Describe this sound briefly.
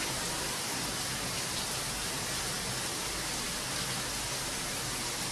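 Heavy rain falling steadily, a dense even hiss with a few faint sharper drop ticks; no thunder.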